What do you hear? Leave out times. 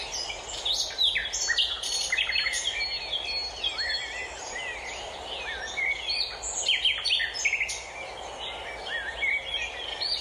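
Many small birds chirping and twittering in a dense, continuous chorus of short high calls, over a faint steady background hiss.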